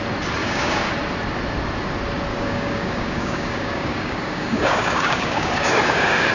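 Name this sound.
pool water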